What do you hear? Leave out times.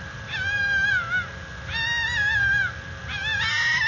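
Female fox giving its mating call.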